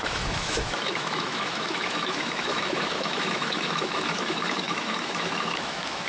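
Fuel pouring from a fuel can's spout into a small tank's filler neck, a steady trickle that begins after a brief handling thump about half a second in.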